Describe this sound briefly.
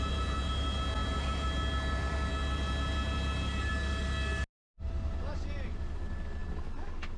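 Helicopter cabin noise.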